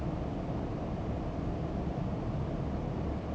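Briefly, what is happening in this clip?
Steady low rumble of classroom room noise, an even background hum and hiss with no distinct events.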